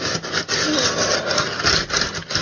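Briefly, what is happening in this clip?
Brown kraft packing paper crinkling and rustling as it is pulled from a cardboard box, with a few sharper crackles.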